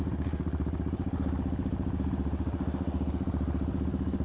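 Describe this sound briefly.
Yamaha Raptor 700R quad's single-cylinder four-stroke engine idling, a steady, even pulse that holds at one pitch.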